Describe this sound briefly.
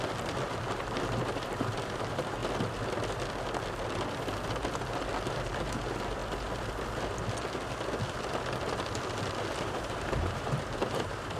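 Steady, even hiss with a low hum underneath, heard inside a parked car's cabin.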